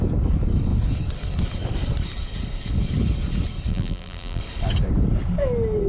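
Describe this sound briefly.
Spinning reel being cranked to retrieve line.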